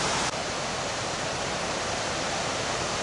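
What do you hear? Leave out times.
Seasonal stream in full flow, rushing over small rocky falls and cascades: a steady wash of white water.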